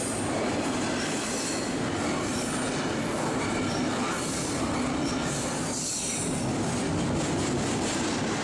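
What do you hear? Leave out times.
Double-stack intermodal well cars of a long freight train rolling past at close range: a loud, steady rumble and clatter of steel wheels on the rails.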